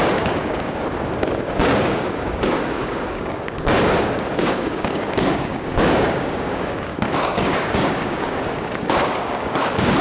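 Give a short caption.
Aerial fireworks firing at close range.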